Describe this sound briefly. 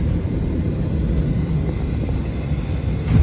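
Cabin rumble of a Boeing 737-700 taxiing on the ground after landing, its CFM56-7B engines at idle.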